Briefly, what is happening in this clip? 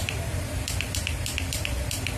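Push buttons on a small plastic remote control clicking, pressed and released repeatedly, switching the LED lights of an arc reactor display. The clicks come quickly, many in close pairs, about a dozen presses.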